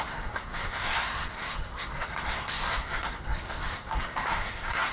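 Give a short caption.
Flat plastic lanyard strings rustling, scraping and clicking against one another as they are woven and pulled through a stitch by hand. Soft, irregular handling noise with frequent small ticks.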